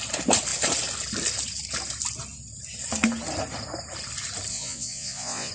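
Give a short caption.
Water trickling and sloshing out of a PVC tube eel trap as it is lifted from the water to drain, with irregular splashes and scattered knocks and rustles from the surrounding twigs.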